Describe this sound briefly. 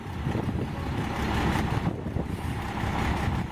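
Volvo front-loader garbage truck's diesel engine running as the truck moves slowly.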